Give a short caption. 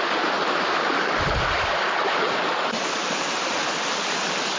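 Shallow hot-spring stream rushing and cascading over rock slabs, a steady wash of water, with a few short low thumps here and there.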